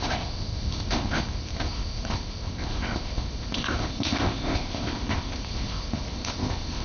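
Cat grooming itself, faint licking and nibbling at its fur as quiet irregular clicks, with two sharper clicks about three and a half seconds in.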